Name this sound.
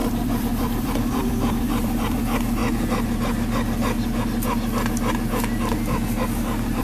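dog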